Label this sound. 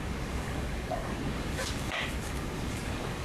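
paintbrush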